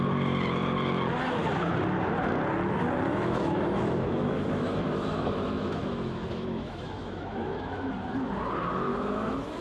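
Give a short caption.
Two drift cars, a Toyota Supra and a Volvo 240, drifting in tandem: engines revving up and down hard with tyres squealing through the slides. The sound jumps abruptly in level at cuts in the footage.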